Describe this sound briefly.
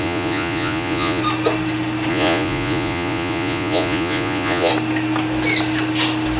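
Harz Roller canaries tapping and pecking with their beaks on a glass-and-plastic teapot and a metal cup: scattered sharp taps.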